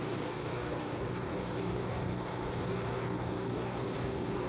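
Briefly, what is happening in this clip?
Rice-husk grinding mill driven by a 6.5 HP petrol engine, running steadily at a constant speed.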